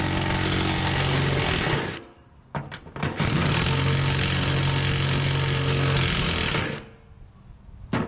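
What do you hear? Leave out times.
Impact wrench hammering on the 13 mm bolts of a fuel tank sending unit, run in a series of bursts.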